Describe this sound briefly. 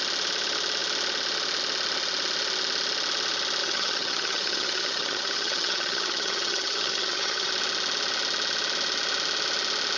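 8 mm film projector running steadily during digitization: an unbroken mechanical whirr from its motor and film transport.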